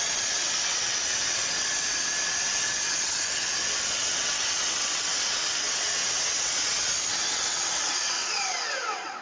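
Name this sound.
miter saw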